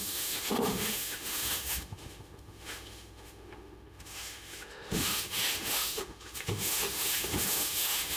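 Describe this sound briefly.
Textured cleaning wipe rubbing over a dusty table top and clock radio: a dry scrubbing hiss in several long spells, with a few short knocks.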